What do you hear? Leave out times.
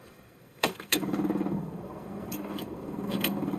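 Car keys jangling and clicking in the ignition of a Mercury pace car that has sat unused for about seven months.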